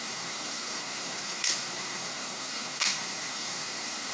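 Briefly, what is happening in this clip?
The spring-loaded bit-change mechanism of a Husky Retract-a-bit auto-advance screwdriver clicking as bits are retracted and advanced one after another.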